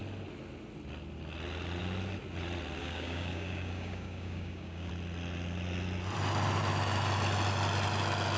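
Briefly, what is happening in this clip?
John Deere 6930 tractor's six-cylinder diesel engine running under way in the field, its pitch shifting several times.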